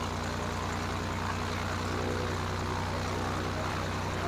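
Turbocharged Lycoming piston aircraft engine running steadily on the ground with its propeller turning and the cowling off, a steady drone during a ground run for propeller balancing.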